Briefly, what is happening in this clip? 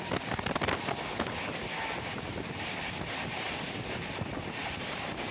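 Passenger train running at speed, heard with the microphone held out of the open window.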